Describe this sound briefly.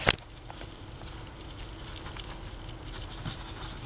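A gerbil scrabbling and picking at a piece of orange.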